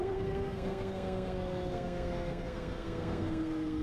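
Kawasaki ZX-6R 636 inline-four engine under way, shifting up from first to second gear: the engine note drops sharply right at the start as the gear changes, picks up slightly about a second in, then falls slowly and steadily in second gear.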